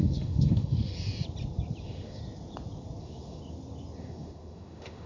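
Small birds chirping in short repeated calls over low wind rumble on the microphone, with a single faint click about two and a half seconds in.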